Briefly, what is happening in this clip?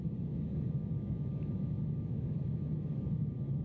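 Steady jet airliner cabin noise in flight: a low, even rush of engine and airflow noise with a thin steady whine running through it.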